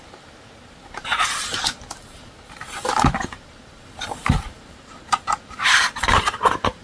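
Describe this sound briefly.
Glossy photobook pages being turned and handled.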